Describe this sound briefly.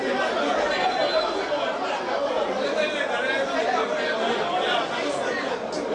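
Indistinct chatter of several voices talking at once, steady throughout.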